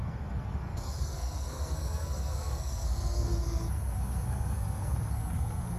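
Insects buzzing in a steady high-pitched chorus, with a louder buzz that starts about half a second in and cuts off about three seconds later, over a low rumble.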